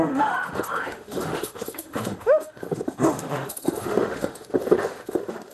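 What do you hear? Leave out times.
Small dog vocalizing in rough play, with yips and short whines coming almost without a break, mixed with a woman's voice.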